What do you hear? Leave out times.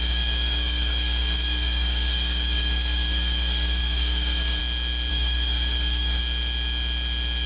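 Steady electrical hum and hiss with a few constant high-pitched whining tones, unchanging and with no events: the bare noise floor of a transferred silent home movie, with no parade sound on it.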